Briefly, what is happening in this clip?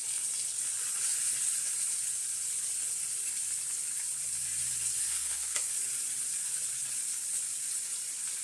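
Oxtail pieces searing on a hot cast-iron griddle: a steady, high-pitched sizzle of fat and juices.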